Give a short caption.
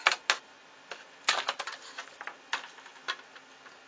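Clicks and knocks of hard plastic being handled as the opened kitchen scale's base and circuit board are moved.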